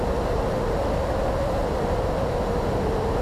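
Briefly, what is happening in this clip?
Yamaha YZF-R6S inline-four engine running at steady cruising revs, its pitch wavering only slightly, under a constant rush of wind noise.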